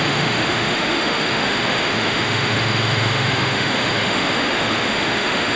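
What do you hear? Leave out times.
Rapids of a rocky stream: white water rushing steadily over and around boulders.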